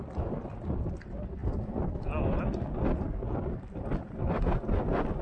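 Hoofbeats of racehorses galloping on soft ploughed ground, heard through a jockey's helmet camera with a heavy, steady rumble of wind on the microphone.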